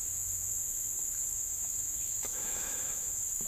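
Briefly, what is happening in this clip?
Steady high-pitched chorus of insects in summer woodland, with a few faint footsteps on a wooden plank bridge deck.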